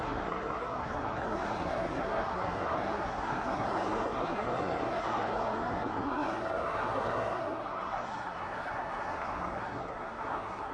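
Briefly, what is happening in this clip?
Steady road traffic as heavy lorries and cars pass on a dual carriageway: a continuous rush of tyre noise with the hum of truck engines swelling in and out as vehicles go by.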